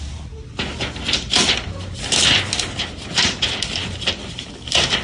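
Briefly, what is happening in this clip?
Wrapping paper crinkling and crackling in irregular bursts.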